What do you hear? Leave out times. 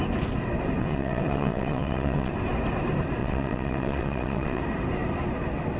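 Electric commuter train running on the rails, heard from the cab, with a steady high whine from its traction equipment.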